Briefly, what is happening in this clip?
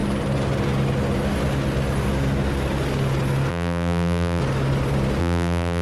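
Helicopters running on the ground with rotors turning: a steady engine and rotor hum with a fast, even rotor beat underneath.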